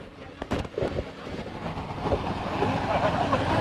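Children jumping on an inflatable bouncy castle. A few separate thumps come in the first second, then a louder, continuous rumble of jumping on the air-filled vinyl builds through the second half, over a steady low hum.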